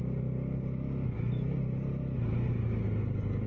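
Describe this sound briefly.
Bajaj Dominar 250's single-cylinder engine running under way at moderate revs, steady with small rises and falls in pitch as the throttle changes.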